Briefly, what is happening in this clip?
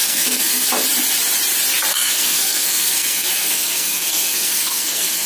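Salted dried fish frying in hot oil in a pan: a steady sizzle, with a few sharp clinks against the pan.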